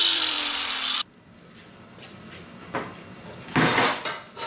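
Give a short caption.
Angle grinder cutting steel diamond plate: a loud, steady grinding over the motor's whine.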